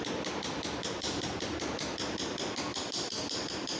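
A paintbrush tapped repeatedly against a pen barrel, light evenly spaced clicks about five a second, flicking watercolor spatter onto the paper.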